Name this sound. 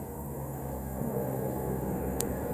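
biplane engine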